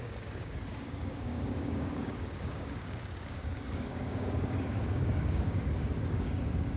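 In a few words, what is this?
motorcycle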